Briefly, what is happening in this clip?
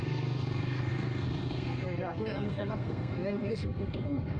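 Motorcycle engine running steadily as the bike rides along, with scattered talk over it.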